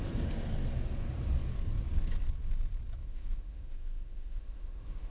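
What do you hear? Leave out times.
Car driving, heard from inside the car.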